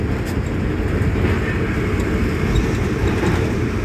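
Steady engine and road rumble heard from inside a moving motor vehicle, travelling along a city street.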